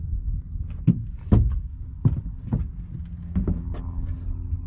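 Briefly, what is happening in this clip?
Ram 1500 EcoDiesel's 3.0-litre V6 turbodiesel running while the truck drives, heard from the pickup bed as a steady low hum.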